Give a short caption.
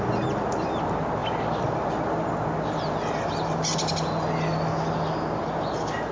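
Outdoor ambience: steady background noise with a low, even hum, and birds calling in short chirps scattered throughout.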